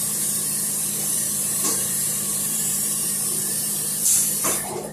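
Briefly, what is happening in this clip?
Steady hiss with a low hum from a pot of water heating on the stove toward a boil.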